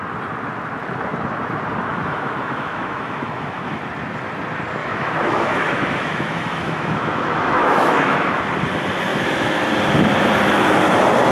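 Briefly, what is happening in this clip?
Wind rushing over the microphone of a bicycle-mounted camera on a steady uphill ride, with cars swelling past in the oncoming lane several times, each a rising and falling rush of tyre and engine noise.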